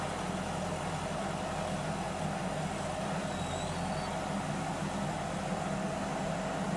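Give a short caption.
Kaiser S2-4 walking excavator's diesel engine running steadily.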